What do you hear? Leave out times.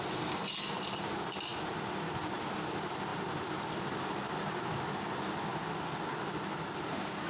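A cricket trilling in one steady, high, continuous note.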